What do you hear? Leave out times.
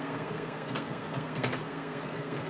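A few light, irregular clicks of typing on a computer keyboard, over a faint steady hum.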